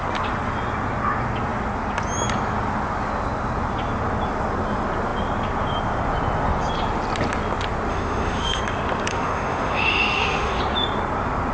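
Outdoor pond ambience: a steady low rumble, with faint short bird calls scattered through and a harsher bird call about nine and a half seconds in.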